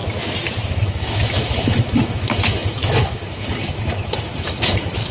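Hand digging wet mud out of a burrow: faint squelching with a few short wet clicks, the loudest about two and a half seconds in.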